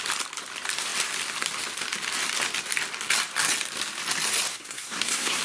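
Brown kraft wrapping paper and white tissue paper crumpling and crackling as they are pulled off a mail-order plant by hand, a continuous crackle with a brief lull about five seconds in.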